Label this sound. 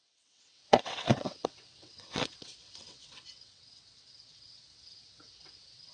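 cricket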